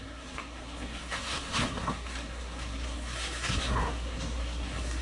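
Kitchen knife slicing green onions on a cutting board: irregular knocks of the blade striking the board, sometimes two or three close together, over a steady low hum.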